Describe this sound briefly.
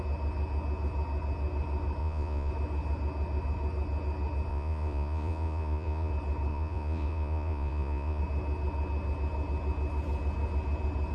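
Electrolux W75MP commercial washer-extractor spinning at high speed in its final extraction: a steady low rumble that pulses quickly and evenly.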